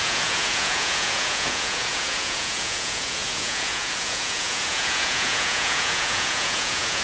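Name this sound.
steam locomotive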